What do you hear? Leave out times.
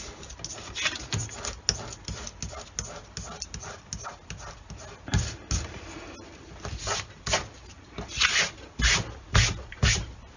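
Fingertips rubbing dried masking fluid (Pebeo drawing gum) off a stamped cardstock panel, peeling it away in rubbery bits: a long run of quick, soft, scratchy rubbing strokes.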